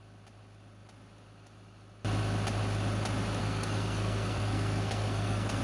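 An engine idling steadily with a low hum. It suddenly becomes much louder a little under two seconds in and then runs on steadily.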